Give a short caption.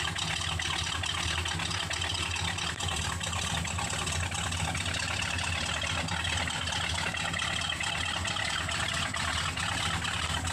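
Cammed 454 big-block V8 of a 1984 Chevy C30 dually pickup idling steadily, heard from behind at the exhaust tips.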